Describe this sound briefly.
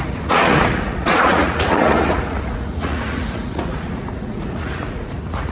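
Footsteps scuffing on a gritty concrete floor in a large, echoing room.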